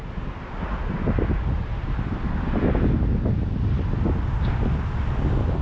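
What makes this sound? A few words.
wind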